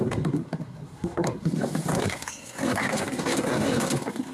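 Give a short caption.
String pinsetter resetting small wooden bowling pins: the pins rattle and knock against one another and the wooden deck as they are pulled up on their cords and lowered back into place. The clattering comes in several loud bursts with a quieter stretch in between.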